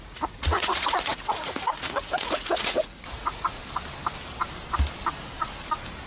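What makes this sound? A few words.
animal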